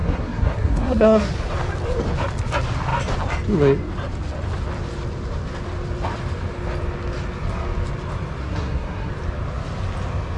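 A dog gives two short, pitched whining yelps, about a second in and again near four seconds in, over a steady low rumble.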